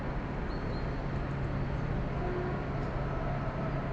Ljubljana Castle - city soundscape at 11am
city heard from Ljubljana castle at 11am: chuchbells, trains, cars...
(Sony PCM D50, DPA4060)